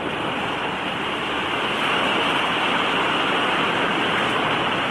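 Steady rushing of sea surf washing over a rocky shore, an even, unbroken wash.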